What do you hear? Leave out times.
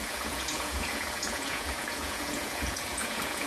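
Pressed taro root (arbi) pieces deep-frying in hot oil in a wok.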